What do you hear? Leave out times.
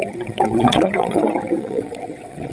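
Scuba regulator exhaling.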